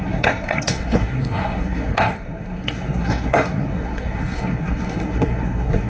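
Several sharp clicks and knocks of small objects being handled and set down, the loudest about one and a half seconds in, over a steady low hum.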